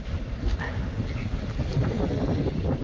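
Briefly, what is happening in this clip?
Wind rumbling on the microphone, with handling noise as the camera and tablet are carried outdoors.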